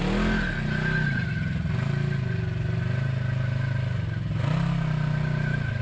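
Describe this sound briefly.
Side-by-side UTV engines revving up and down at low speed while crawling over rock ledges, with several clunks along the way.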